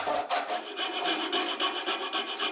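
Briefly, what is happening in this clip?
A coping saw cutting out the waste between dovetail tails in a hardwood board, with quick, even rasping strokes.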